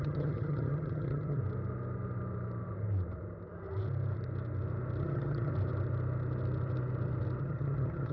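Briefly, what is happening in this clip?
A vehicle's engine running steadily while driving on a wet road in the rain.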